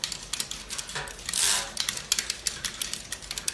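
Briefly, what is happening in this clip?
Soroban beads clicking in rapid, uneven runs as fingers flick them up and down the rods during fast abacus calculation.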